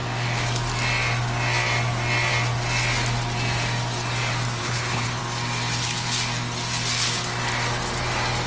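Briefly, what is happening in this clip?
Outdoor heat pump units running.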